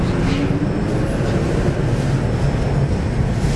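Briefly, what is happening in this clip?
Tatra T3 tram running on its rails, heard from on board: a steady rumble of wheels and traction gear, with a sharp clack now and then as the wheels pass over rail joints or points. A faint motor whine slides up and down in pitch as the tram changes speed.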